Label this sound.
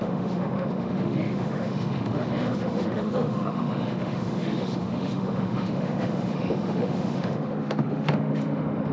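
boat engine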